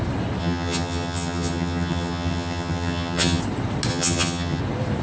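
White thread-seal tape being wrapped onto the threads of a plastic pipe union, with a sharp click about three and a half seconds in and a few smaller clicks just after as the tape and fitting are handled. A steady low hum runs underneath.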